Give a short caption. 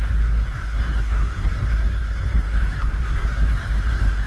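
Steady heavy wind noise buffeting the microphone of a Harley-Davidson Dyna Super Glide motorcycle cruising at highway speed. Underneath is a constant low rumble from the bike and road.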